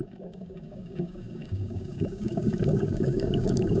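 Muffled underwater sound picked up by a diving camera: a low, noisy water rumble with scattered faint clicks, growing louder about halfway through.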